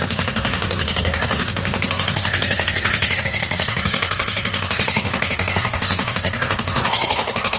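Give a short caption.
A Petter single-cylinder diesel engine driving a tube-well pump runs steadily with a rapid, even firing beat.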